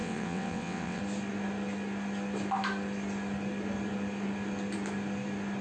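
A steady low hum, with one brief faint click about two and a half seconds in.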